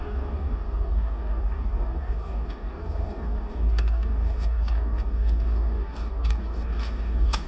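Small clicks, taps and rustles of a pen and test probe being handled on a workbench over paper, with one sharper click near the end, above a steady low background rumble.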